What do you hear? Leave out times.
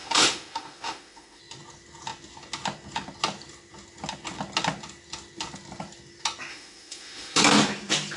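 Irregular metallic clicks, knocks and clatter of screws being fitted with a screwdriver into a TV's metal chassis.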